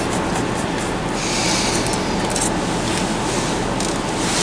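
Screwdriver turning out a small screw on the radio's RAM board: metal rasping and scraping in two stretches, the second near the end, over a steady background hiss.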